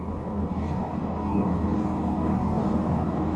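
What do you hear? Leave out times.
Compact track loader's engine running steadily.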